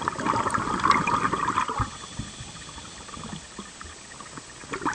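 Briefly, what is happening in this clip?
Scuba diver breathing through a regulator underwater.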